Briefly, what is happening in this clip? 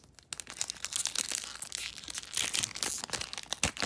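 Foil wrapper of a Magic.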